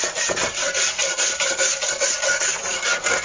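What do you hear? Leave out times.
Wire brush scrubbing a rusty steel shovel blade in a bowl of liquid: fast, steady back-and-forth rubbing strokes.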